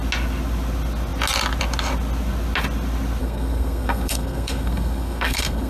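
Irregular sharp clicks and taps, about eight of them, some in quick clusters, the loudest about a second in, over a faint steady low hum.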